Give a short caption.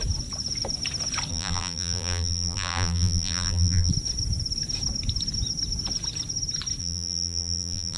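Water splashing and dripping as a hoop lift net (paktang) is hauled up out of the water beside a small boat.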